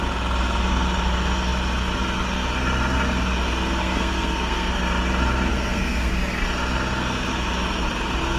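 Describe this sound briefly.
Kawasaki JS550 stand-up jet ski's two-stroke twin engine running steadily underway.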